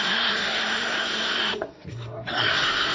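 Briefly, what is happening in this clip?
Kawasaki HPW 220 electric pressure washer spraying through a foam-bottle gun in three bursts.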